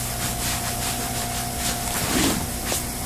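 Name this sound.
sponge scrubbing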